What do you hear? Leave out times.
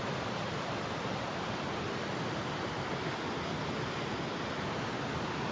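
White water of a glacial river rushing through a narrow rock gorge and down a cascade.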